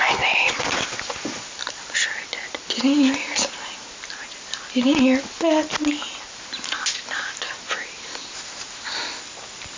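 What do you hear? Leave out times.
A girl whispering close to the microphone in short breathy bursts.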